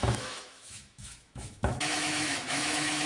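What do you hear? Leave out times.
Cordless drill boring handle holes through a kitchen cabinet door.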